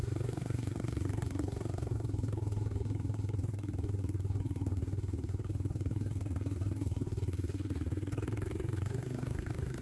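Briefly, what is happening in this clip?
A small vehicle engine running steadily while driving slowly.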